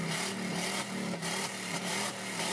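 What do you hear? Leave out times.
Chevrolet 1500 pickup's 350 small-block V8 held against its rev limiter, the engine note cutting in and out in a rapid, even stutter.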